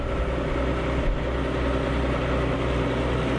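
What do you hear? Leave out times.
Diesel engine of a TerraGator 3244 slurry applicator idling steadily up close.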